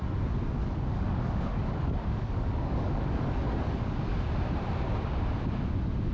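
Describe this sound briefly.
Steady low rumble of wind buffeting the microphone and road noise from a car on the move.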